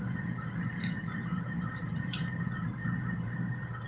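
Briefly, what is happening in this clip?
Clear zip-lock plastic bag rustling and crinkling in plastic-gloved hands, over a steady low hum.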